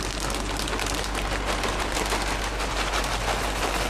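Dry spelt pasta strands being poured from a crinkling plastic bag into a pot of boiling water: a dense, continuous crackle of small clicks and rustles.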